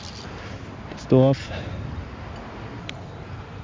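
A man's short voiced sound, a brief hum or grunt, about one and a half seconds in, over steady outdoor background noise, with a faint click near the end.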